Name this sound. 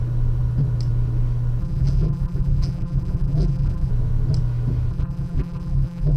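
computer mouse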